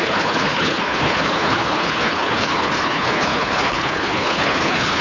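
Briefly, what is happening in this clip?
Steady rushing of river water, an even hiss with no breaks.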